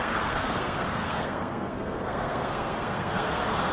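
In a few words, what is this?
wind noise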